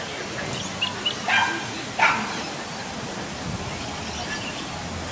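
A dog barking twice in quick succession, about one and a half seconds in, the second bark louder.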